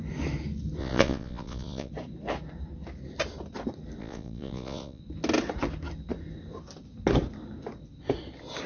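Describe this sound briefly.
Irregular footsteps crunching and knocking on a gravelly, rocky trail, over a low steady rumble.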